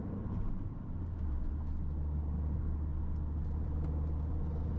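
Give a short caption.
Cabin sound of a Mini One R50's 1.6-litre four-cylinder petrol engine driving the car through its five-speed manual gearbox, with road noise.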